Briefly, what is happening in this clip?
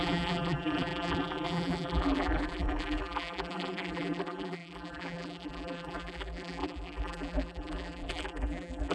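Wind buffeting the microphone over the rumble and rattle of a mountain bike riding fast on a rough dirt trail.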